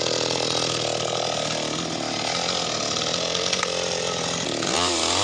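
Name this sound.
chainsaw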